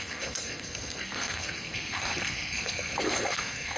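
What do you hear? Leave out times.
Irregular splashing and sloshing at the water's edge as a hooked barbel is drawn into a landing net, over the steady rush of the river.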